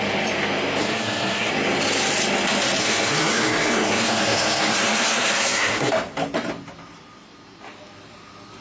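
Electric coconut-cutting machine running for about six seconds, a low motor hum under a loud, even cutting noise as it works through a young coconut's husk. It stops abruptly and is followed by a few sharp knocks as the coconut is handled in the machine.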